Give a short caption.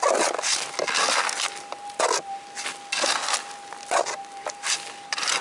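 Hand digging in dry, gravelly dirt: irregular scrapes and rasps of a pick and a plastic scoop cutting and tossing soil. Under them runs the steady single tone of the Minelab gold detector.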